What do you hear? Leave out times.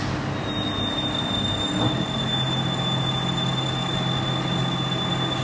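Schaerer UD 532 CNC lathe running with a long steel shaft in it.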